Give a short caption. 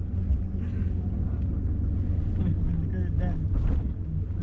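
Minibus engine and road noise heard from inside the passenger cabin while it drives: a steady low rumble, with faint passenger voices over it.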